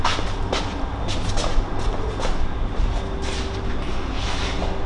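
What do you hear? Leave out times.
Shuffling footsteps and light handling noises, with soft knocks and rustles, as a car windscreen is carried and lowered onto the windscreen frame.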